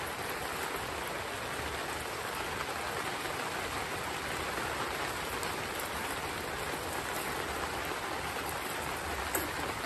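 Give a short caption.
Heavy rain falling steadily, an even hiss with a few faint clicks.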